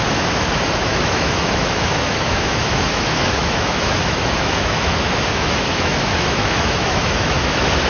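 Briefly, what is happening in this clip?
Waterfall on the Bighorn River pouring into a narrow rock canyon: a loud, steady rush of falling water that does not change.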